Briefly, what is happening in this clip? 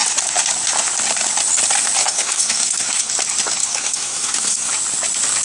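Hoofbeats of a shod Racking horse moving at the rack, its quick four-beat gait, on a grass and dirt track.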